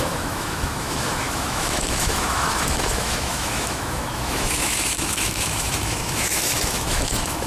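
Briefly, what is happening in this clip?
Wind buffeting the microphone, with a rough rumble underneath and many short rustles and knocks from kit being handled on a grassy bank.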